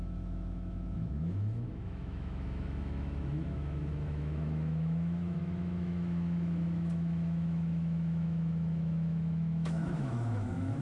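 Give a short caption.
Cabin sound of a Spec3 BMW E36 race car's straight-six engine.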